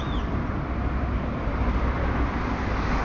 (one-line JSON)
{"title": "Blvd. Mariano Escobedo Ote., León Moderno, León, Gto., Mexico - Tráfico en Mariano Escobedo en el primer día de fase 3 de COVID-19.", "date": "2020-04-21 14:07:00", "description": "Traffic in Mariano Escobedo on the first day of phase 3 of COVID-19.\nThis is a boulevard with a lot of traffic. Although there are several vehicles passing in this quarantine, the difference in vehicle flow is very noticeable.\n(I stopped to record while going for some medicine.)\nI made this recording on April 21st, 2020, at 2:07 p.m.\nI used a Tascam DR-05X with its built-in microphones and a Tascam WS-11 windshield.\nOriginal Recording:\nType: Stereo\nEste es un bulevar con mucho tráfico. Aunque sí hay varios vehículos pasando en esta cuarentena, sí se nota mucho la diferencia de flujo vehicular.\n(Me detuve a grabar al ir por unas medicinas.)\nEsta grabación la hice el 21 de abril 2020 a las 14:07 horas.", "latitude": "21.11", "longitude": "-101.67", "altitude": "1794", "timezone": "America/Mexico_City"}